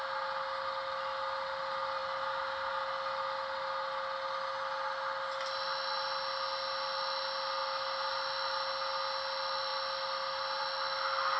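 Sound decoder in a model E403 electric locomotive playing the stationary locomotive's idle sound through its small speaker: a steady hum with a constant tone and a hiss. About six seconds in, a higher, thin whine joins abruptly.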